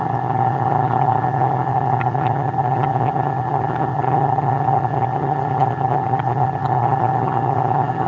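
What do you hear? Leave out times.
Benchtop drill press motor running steadily, a low hum with a steady higher whine, while an eighth-inch bit countersinks screw holes in a thin wooden fingerboard deck.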